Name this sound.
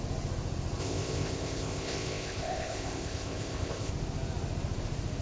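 engine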